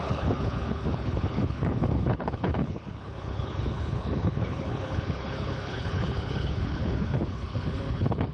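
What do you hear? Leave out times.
Road noise, engine and wind from a motor scooter riding through town traffic, a steady rumble throughout.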